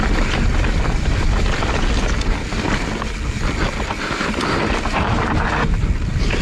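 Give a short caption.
Mountain bike descending a loose, rocky gravel trail at speed: a steady rush of wind buffeting the camera microphone, with tyres crunching and the bike rattling over stones in many small knocks.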